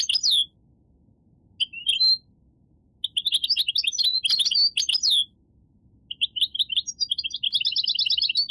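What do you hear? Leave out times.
European goldfinch singing.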